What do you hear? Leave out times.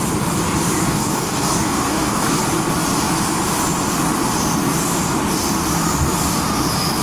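MTR M-Train heard from inside the carriage while it stands in a tunnel: a loud, steady rush of the train's running equipment with a faint whine.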